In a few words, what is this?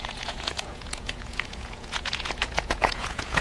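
whiteboard marker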